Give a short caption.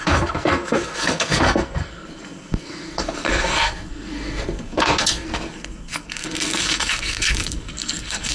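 Metal carving fork and knife clinking and scraping against a wooden chopping board.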